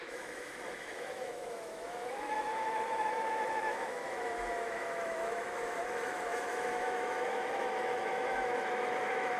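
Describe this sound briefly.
Electric motors and geartrains of 1/10-scale RC crawler trucks whining as they crawl.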